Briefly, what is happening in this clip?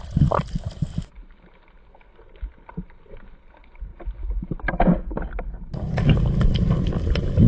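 Underwater sound picked up by a diver's camera: water sloshing and gurgling around the housing as a freediver swims.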